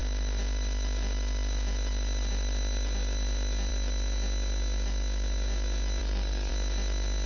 Soundscapes > Urban
Minami Urawa Station Bike Parking | Electromagnetic Listening
Electromagnetic listening! Captured in a bike parking area near Minami Urawa Station in Saitama City, Japan. Lots of wireless security cameras in the area. Captured with a Zoom H6 Essential recorder and a modified XLR cable as an antenna.